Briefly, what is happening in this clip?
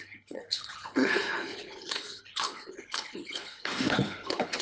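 Close-up wet chewing and lip-smacking of a person eating fatty cooked meat, with many irregular sharp clicks and squelches.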